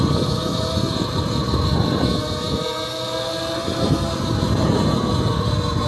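E-Ride Pro SS electric bike under way, its motor giving a steady whine at an even pitch over heavy wind rumble on the microphone.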